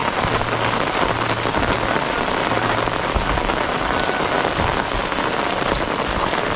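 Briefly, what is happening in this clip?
Heavy rain falling steadily, a dense, even downpour.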